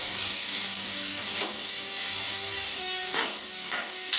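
Vegetables sizzling in butter in an aluminium wok, stirred with a metal spoon that scrapes and clicks against the pan. Near the end, a few knocks as fried chicken pieces are tipped in from a bowl.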